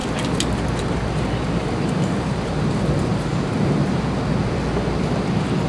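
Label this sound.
ambient noise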